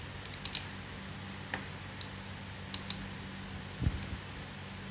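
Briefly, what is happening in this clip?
Computer mouse buttons clicking in quick pairs.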